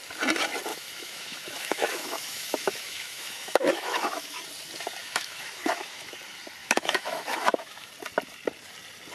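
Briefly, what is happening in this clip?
Chicken pieces sizzling in hot oil in an aluminium pot over a wood fire.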